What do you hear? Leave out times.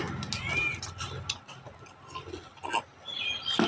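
People crunching and chewing crisps, with scattered small clicks.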